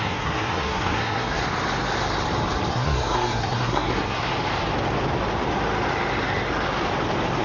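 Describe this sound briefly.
Go-kart engine running hard at racing speed, heard close up, a loud even noise with a faint steady engine tone underneath and no clear gear or rev changes.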